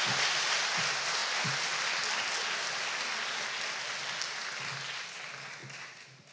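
Audience applauding, steady at first, then dying away about five and a half to six and a half seconds in.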